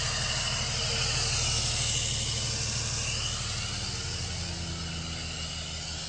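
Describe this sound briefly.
The 2005 Hino 268's 7.6-litre inline-six diesel idling steadily through a straight-piped exhaust.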